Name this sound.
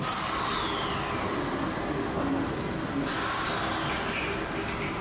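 pneumatic gripper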